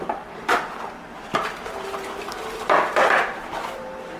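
Kitchen utensils and ingredient containers clinking and knocking against a mixing bowl and countertop as ingredients are added, a few separate sharp knocks with the loudest pair about three seconds in.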